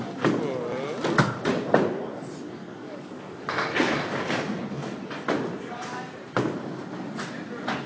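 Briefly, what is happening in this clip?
Bowling alley noise: small bowling balls knocking down onto wooden lanes and pins clattering, a run of sharp knocks scattered throughout, over the chatter and calls of several people.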